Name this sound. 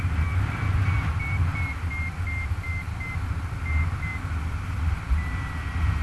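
variometer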